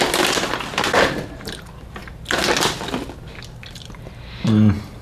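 Crunching and crinkling from snacks being eaten and their packaging being handled, in irregular bursts with a sharp crack about a second in and another burst near the middle.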